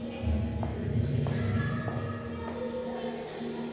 köln - performance by f.schulte
perfomance by frank schulte at K22, during the plan09 event at Körnerstr., Köln. Frank uses sounds from the radio aporee map for his artwork.